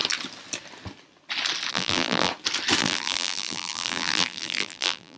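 Thin plastic packaging crinkling and rustling as a rolled pillow is unwrapped and pulled out of its wrap, in two spells: a short one at the start and a longer, louder one from about a second in that stops shortly before the end.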